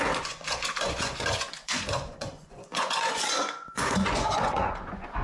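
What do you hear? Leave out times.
Metal camping cookware being handled: a camp pot, its lid and stove parts clinking and clattering in irregular knocks and short rattles as they are unpacked and set down on a table.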